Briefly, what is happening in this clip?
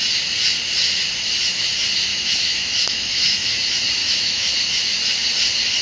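A steady chorus of night-singing insects, a high continuous pulsing trill.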